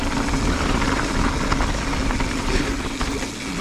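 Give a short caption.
Mountain bike descending a loose gravel-and-dirt trail: rushing tyre and wind noise on the microphone with a steady low hum, and a few sharp knocks as the bike hits bumps.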